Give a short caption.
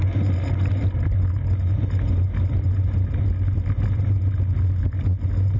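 Steady, loud low rumble of a bicycle ride on a wet path, picked up through a seat-post-mounted GoPro Hero 2 in its sealed housing: road vibration carried up the mount, with wind and tyre noise over it.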